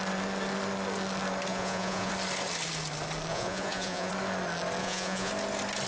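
Volvo 940 Evo rally car's engine running hard at high revs in fifth gear, heard from inside the cabin, its note dipping briefly twice before picking up again. Gravel crackles and stones rattle against the car, loudest about two seconds in and again near the end.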